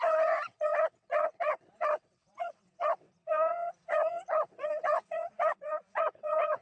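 Beagles baying on a rabbit's scent: a rapid string of high yelping calls, about three a second, with a few longer drawn-out bawls mixed in.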